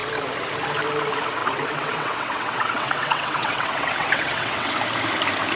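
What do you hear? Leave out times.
Small stream of water running through a brick channel and culvert pipe.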